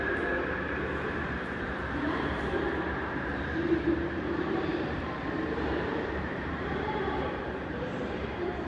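Railway station platform ambience: a steady train rumble with a faint murmur of voices.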